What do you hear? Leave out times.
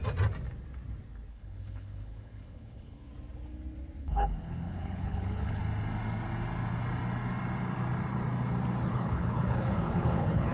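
Heavy truck engines running on a steep climb.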